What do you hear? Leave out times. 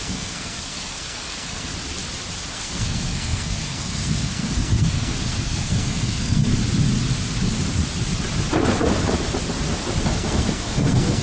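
Steady rain with a long roll of thunder.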